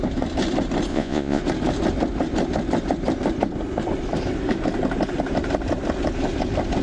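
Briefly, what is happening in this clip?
Alpine coaster sled running along its steel track, its wheels giving a fast, steady clickety-clack rattle over a continuous rumble.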